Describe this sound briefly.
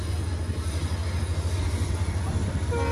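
Steady low rumble of a moving train heard from its doorway.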